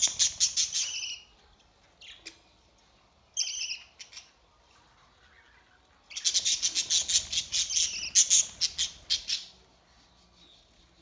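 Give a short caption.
A flock of budgerigars chirping and chattering in bursts of rapid, high calls.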